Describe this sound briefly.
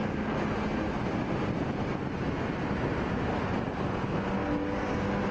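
Kawasaki Z900RS's inline-four engine pulling in gear at highway speed, with heavy wind noise over the helmet microphone.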